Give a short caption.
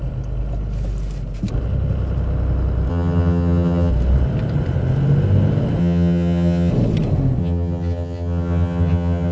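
1988 Toyota Land Cruiser HJ61's 4-litre turbo-diesel humming steadily from inside the cab at cruise.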